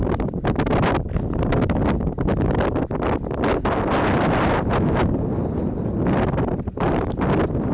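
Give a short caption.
Wind buffeting the microphone in loud, rough gusts.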